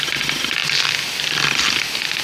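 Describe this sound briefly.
Metal stilts crunching through about 2.5 inches of crunchy snow as a person walks on them, with uneven clusters of crackly steps.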